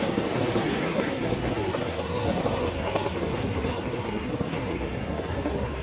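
A Taiwan Railways freight train of hopper and box wagons rolling past close by, its wheels running over the rails in a steady, loud noise.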